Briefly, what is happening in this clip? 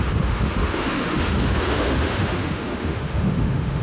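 Small Lake Erie waves breaking and washing up over a sandy shore.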